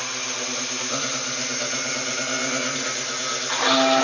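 Immersion blender running in a bowl of oils and lye water, mixing raw soap batter toward trace. It hums steadily, grows louder for a moment about four seconds in, then cuts off.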